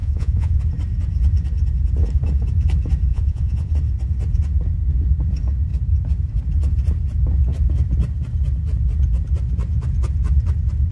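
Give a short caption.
Barbed felting needle stabbing repeatedly into wool to attach a band of fibre, a faint, quick, steady run of soft pokes over a low room hum.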